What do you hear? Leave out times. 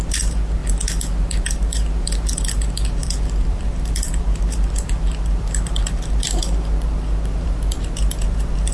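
Pair of small metal facial massage rollers on handles rolled over the skin of the face, giving scattered light metallic clicks and ticks close to the microphone, over a steady low hum.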